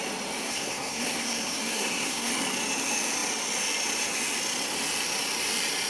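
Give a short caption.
Steady rushing noise throughout.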